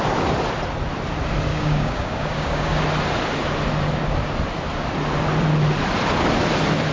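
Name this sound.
ocean waves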